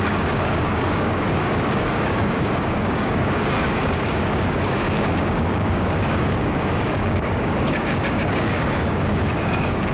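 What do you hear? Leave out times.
Loud, steady noise of a moving vehicle, with wind on the microphone, running unchanged throughout.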